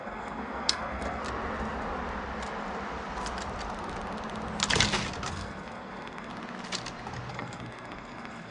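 Eastern gray squirrel feeding at a seed dish on a wooden railing: scattered sharp clicks and taps of seed husks and claws on wood over a steady background hiss, with a louder flurry of clatter about five seconds in.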